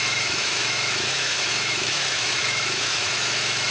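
Aprilia RX 125's single-cylinder four-stroke engine idling steadily, a touch high, running smoothly with no bad noises. A faint steady high whine sits over the idle.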